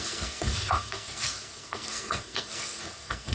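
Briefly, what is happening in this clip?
Minced mutton and potato cubes sizzling as they fry in a clay pot, stirred with a wooden spoon that scrapes and knocks against the pot.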